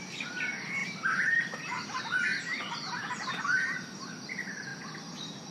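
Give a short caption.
Many birds chirping and singing, short chirps and gliding whistles overlapping, over a steady high-pitched whine.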